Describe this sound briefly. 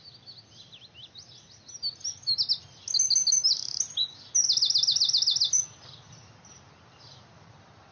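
Small songbird chirping and twittering in short high phrases, ending in a fast run of repeated notes before it stops. A faint low rumble lies underneath.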